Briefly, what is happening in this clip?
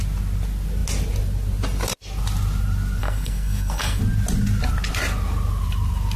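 Plastic clicks and taps as LEGO Technic parts are handled and a motor cable is plugged in.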